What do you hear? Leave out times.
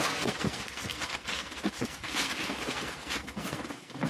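Clear plastic packaging bag crinkling and rustling and a cardboard box being handled while a portable power station is unpacked, with scattered clicks and knocks.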